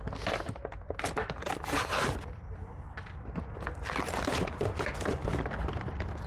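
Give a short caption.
Stiff plastic blister packaging crackling and tearing in irregular bursts as it is worked open by hand, with a few longer stretches of crinkling.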